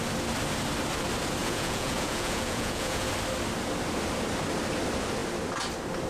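Steady rush of a large waterfall close by, an even wash of falling-water noise, with one short click near the end.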